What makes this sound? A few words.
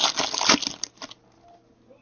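card pack wrapper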